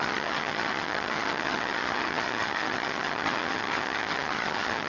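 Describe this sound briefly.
Waterfall cascading down over rocks: a steady, unbroken rush of falling and splashing water.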